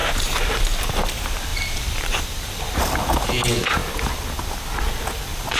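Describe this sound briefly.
A rock climber breathing hard while straining on a sandstone route, with scattered light taps and scrapes of hands, shoes and gear on the rock.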